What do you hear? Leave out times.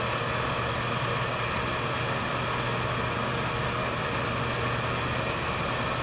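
Steady hiss with a low electrical hum, with no other sound: the background noise of a silent home movie's transfer.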